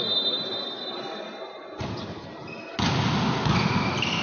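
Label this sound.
whistle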